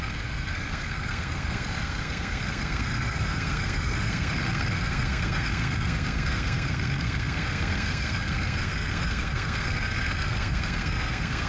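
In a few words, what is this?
motorcycle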